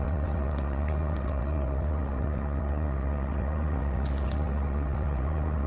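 Denbig portable air conditioner running on its low setting, giving a steady hum with a low drone.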